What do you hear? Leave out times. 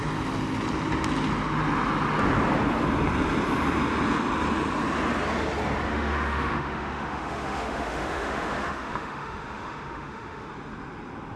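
Single-decker diesel buses and other road traffic passing close by, engines running over tyre and road noise.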